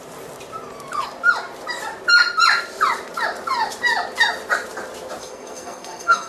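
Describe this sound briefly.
Three-week-old Labrador puppies whimpering and squealing: short, high cries that drop in pitch, coming in quick series.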